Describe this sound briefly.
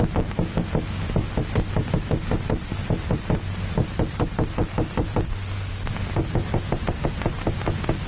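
Sharp knocking on a hard surface, used as a sound stimulus to show that the isolated dog's head reacts to noise.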